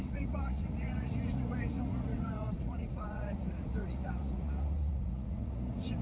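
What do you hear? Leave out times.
Truck's diesel engine running steadily as a low rumble, heard from inside the cab.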